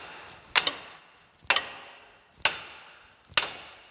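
Hammer blows struck from below on the inner CV joint of a Kia Sorento BL's front intermediate shaft: four sharp strikes about a second apart, each ringing briefly. The joint will not come off, held by a bolt that the mechanic suspects has been screwed in through it.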